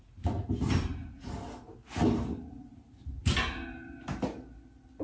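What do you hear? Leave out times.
Metal-framed shoe rack being shifted and set into place: irregular knocks and scrapes.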